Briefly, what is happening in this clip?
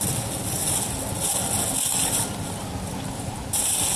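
Handling noise from a nylon fishing handline being worked by hand in a wooden boat.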